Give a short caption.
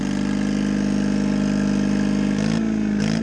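Detroit Diesel 2-71, a two-cylinder two-stroke supercharged diesel, running and being worked on its throttle.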